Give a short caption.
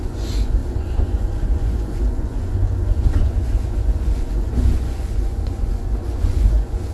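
Ineos Grenadier 4x4 driving along a dirt trail, heard from inside the cabin: a steady low rumble of engine and drivetrain, with a few light knocks from the rough track.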